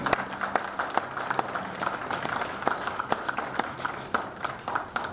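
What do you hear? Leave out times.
Congregation applauding.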